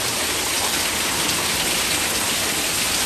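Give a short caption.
Heavy monsoon downpour: a steady hiss of rain pouring down.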